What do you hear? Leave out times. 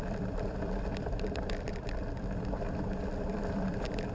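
Bicycle riding on gravel at speed: a steady rush of wind buffeting the microphone over the rumble of tyres rolling on gravel, with scattered small clicks and crackles.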